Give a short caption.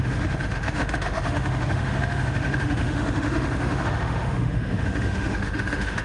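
Engine of an Argo-based Tetrarch replica tank running steadily as the tank drives slowly on its new WildPanther rubber tracks.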